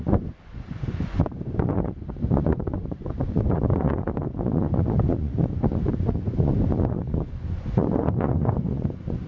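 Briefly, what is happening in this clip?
Wind buffeting the camera microphone in irregular gusts.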